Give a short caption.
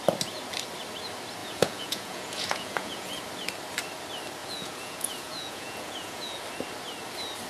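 Scattered small plastic clicks and taps as a standing fan's speed-switch housing is unscrewed and pulled open.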